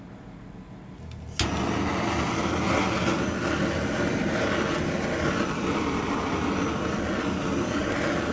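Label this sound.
blowtorch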